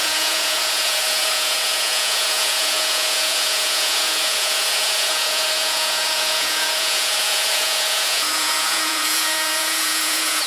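Makita plunge router running at full speed and cutting oak, a loud steady whine mixed with cutting noise. About ten and a half seconds in it is switched off and the motor spins down with a falling whine.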